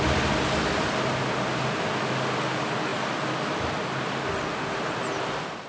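A soft, steady wash of noise with faint held tones beneath it, slowly fading and cutting off at the very end.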